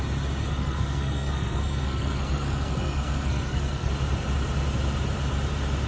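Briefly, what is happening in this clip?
Helicopter in flight heard from inside the cabin: a steady, loud drone of engine and rotor, with a strong low hum.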